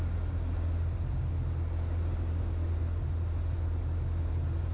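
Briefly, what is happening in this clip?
Cessna 150's four-cylinder Continental O-200 engine and propeller droning steadily in flight, heard inside the cabin as a loud low hum with wind rush over it.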